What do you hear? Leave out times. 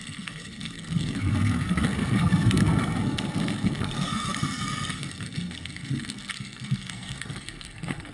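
Underwater ambience picked up by an action camera in its housing.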